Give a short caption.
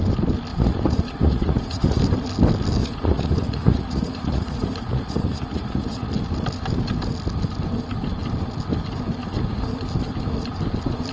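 Wind buffeting the microphone of a bicycle-mounted camera, with the bike's tyres rolling on tarmac underneath.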